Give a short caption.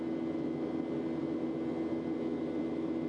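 Cabin noise of a jet airliner in flight, heard from a window seat: the steady drone of the turbofan engines and rushing air, with a constant low hum that does not change.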